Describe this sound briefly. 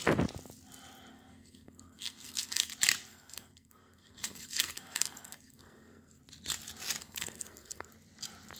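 A knife cutting along a big blue catfish's spine as the fillet is peeled back from the bones: irregular short tearing and slicing sounds, with a few sharper scrapes.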